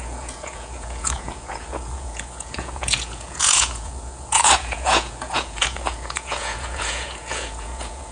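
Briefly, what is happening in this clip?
Close-miked eating.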